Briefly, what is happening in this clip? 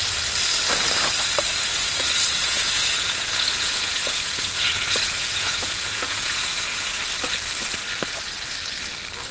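Meat sizzling in a hot frying pan over campfire coals.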